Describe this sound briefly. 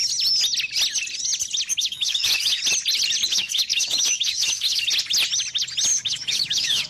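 A dense chorus of many small songbirds chirping and twittering without pause, the calls overlapping thickly, as in a mixed bird-lure recording meant to draw small birds in.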